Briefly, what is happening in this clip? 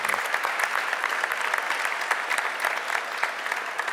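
Audience applauding.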